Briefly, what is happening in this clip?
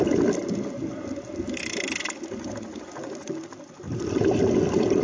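Scuba regulator breathing underwater.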